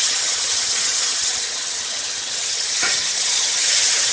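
Jam-glazed pork medallions searing in hot grapeseed oil in an enameled cast-iron pan: a steady frying sizzle as the pieces are laid in with tongs. A brief knock about two and a half seconds in.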